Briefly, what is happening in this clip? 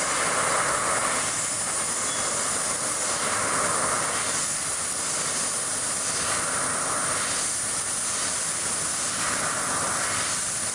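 500 W fiber laser cutting machine cutting 2 mm galvanized steel sheet: a loud, steady hiss of the assist gas jetting from the cutting nozzle as the beam cuts.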